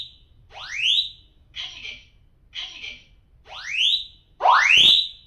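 Wireless fire alarm detectors sounding their alarm during an operation test: a sharply rising sweep tone repeated about once a second, with short hissy bursts between some of the sweeps. The sweeps grow louder near the end.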